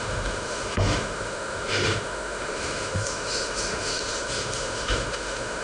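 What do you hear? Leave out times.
Knife cutting cooked meat off the bone on a wooden cutting board: small taps and soft cutting sounds.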